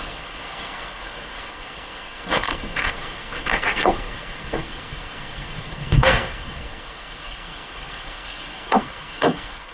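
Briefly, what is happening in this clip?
Work on a timber roof frame: scattered knocks and some scraping.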